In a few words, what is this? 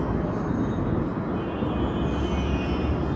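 marker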